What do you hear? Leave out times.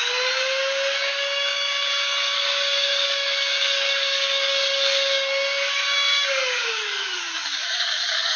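A Wen rotary tool spins up with a rising whine and runs at a steady high pitch while a flat stone is held against its spinning ceramic grinding stone, adding a harsh grinding hiss. It is dressing the stone flat again after it was burnished black.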